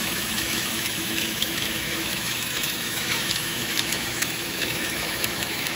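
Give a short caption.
HOn30 narrow-gauge model train running along the track, hauled by three small locomotives: a steady, faint whirr of their electric motors with light, rapid clicking of the wheels on the rails.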